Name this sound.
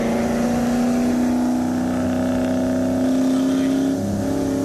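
car engine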